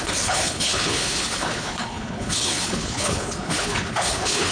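Pneumatic bag-on-valve aerosol filling machine running, with several short, sharp bursts of air hiss from its filling heads and air lines over a steady mechanical din.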